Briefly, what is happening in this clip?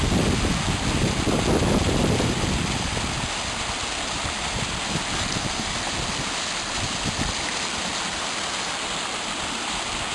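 A mountain river rushing steadily.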